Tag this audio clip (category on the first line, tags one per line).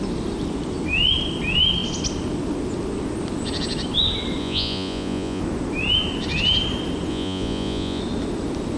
Soundscapes > Nature
alice-holt-forest
field-recording
phenological-recording
raspberry-pi
sound-installation